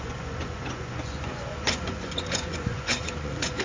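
Sharp metallic clicks and clinks in quick succession through the second half, from hardware being worked on a metal burial vault as it is sealed, over a steady low mechanical hum.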